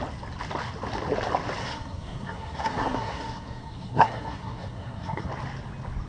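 Hooked carp splashing and swirling at the pond surface in several short bursts as it is played on a rod, with one sharp knock about four seconds in.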